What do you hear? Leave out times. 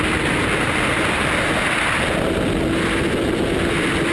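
Honda CBR1000RR SP's inline-four engine holding a steady high-rpm note at around 240 km/h, under heavy wind rush.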